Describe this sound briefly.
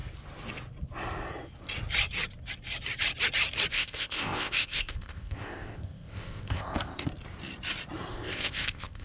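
Hand pruning saw cutting through an ash branch in quick back-and-forth strokes, in several runs with short pauses between them.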